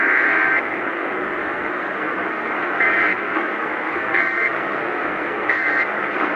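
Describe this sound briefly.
Emergency Alert System data bursts played through a portable AM radio's speaker over steady radio hiss.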